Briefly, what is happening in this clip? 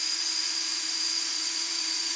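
Truck tyre changer machine at work: a steady hiss throughout.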